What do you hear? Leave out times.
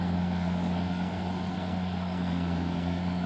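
Kubota rice combine harvester's diesel engine running steadily as the machine cuts and threshes rice: a constant low drone with mechanical noise over it.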